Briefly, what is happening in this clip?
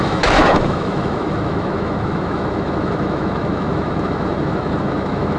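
Steady vehicle rumble heard from inside the cab of a stopped vehicle.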